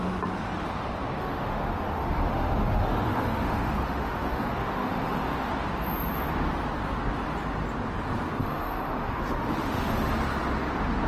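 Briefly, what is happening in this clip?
Road traffic: a steady wash of passing cars.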